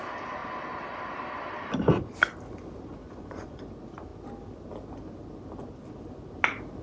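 A steady hum that cuts off about two seconds in. Then small sounds of a glass mug being handled and drunk from, with sharp clinks twice just after the hum stops and once more near the end.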